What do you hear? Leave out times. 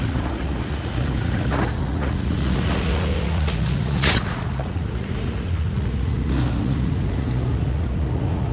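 Dirt bike engine running on a rough gravel trail, heard from the rider's helmet camera as a steady low rumble mixed with wind on the microphone, with scattered knocks throughout.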